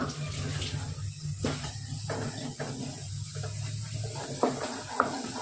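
Wooden spoon stirring yogurt into a thick onion-tomato masala in a non-stick kadai: irregular wet squelching and scraping strokes, over a steady low hum.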